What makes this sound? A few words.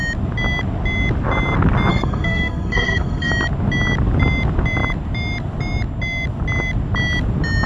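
variometer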